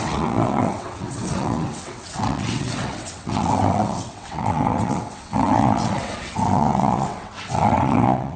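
Great Dane puppy growling and grumbling in a string of short bursts, about one a second, while tugging at a stuffed toy in play.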